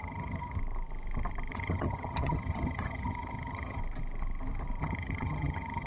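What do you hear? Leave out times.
Small fishing boat afloat.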